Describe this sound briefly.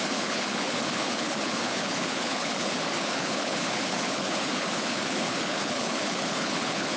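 Shell Falls, a mountain waterfall on Shell Creek in heavy flow: a steady, unbroken rush of white water pouring through a rock gorge.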